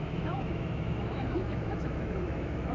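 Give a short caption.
Inside a passenger carriage of the Bernina Express train: a steady low rumble of the train running along the track, with indistinct chatter of other passengers.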